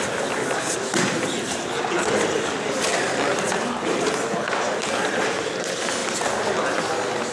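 Indistinct voices in a gym hall, with a few sharp knocks, the loudest about a second in and another just past the middle.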